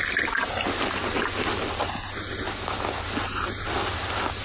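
Steady high-pitched chorus of night insects, with faint rustling and a few short clicks in the first second and a half.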